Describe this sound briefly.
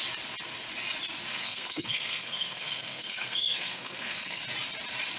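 Sliced onions and bacon frying in butter in a frying pan.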